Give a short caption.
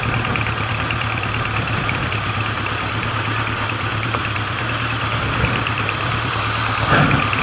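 Honda CB750 motorcycle engine running steadily at low revs while the bike rolls slowly down a rough, broken forest track, with a few short knocks as it jolts over the uneven paving.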